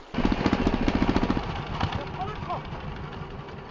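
Small farm tractor engine hauling a cart loaded with bricks, running with a fast, even beat. It cuts in loudly a moment in and then gradually fades.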